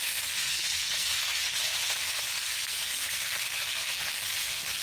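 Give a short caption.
Cubes of pork sizzling as they are stir-fried in a metal wok, a metal spatula scraping and clicking against the pan.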